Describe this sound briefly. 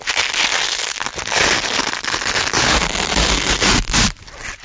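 Velcro (hook-and-loop fastener) being peeled apart by hand in long, loud crackling rips, one after another with brief pauses between pulls.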